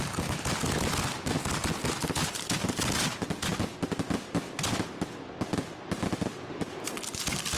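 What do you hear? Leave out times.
Professional display fireworks firing close by: a rapid, unbroken barrage of aerial shells launching from their mortars and bursting overhead, with crackling throughout.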